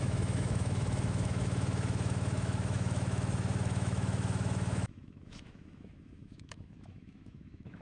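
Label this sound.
boat engine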